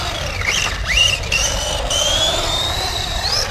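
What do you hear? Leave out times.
Small 2430-size brushless electric motor of a LaTrax Teton RC truck whining, its pitch sliding up and down with the throttle.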